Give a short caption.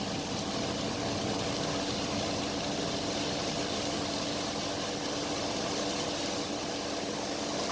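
Cutter combine thresher running steadily while threshing: a constant machine hum with a few held tones over a wash of noise.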